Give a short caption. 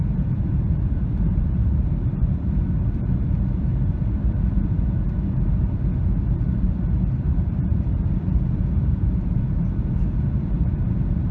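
Steady low cabin noise of a Boeing 737-800 on final approach: its CFM56 engines and the airflow over the airframe, heard from a window seat over the wing.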